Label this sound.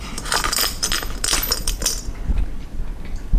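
cat toy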